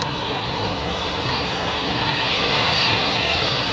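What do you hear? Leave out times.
Jet airliners on approach to land. First comes the steady rush and whine of an Airbus A320-family jet's engines.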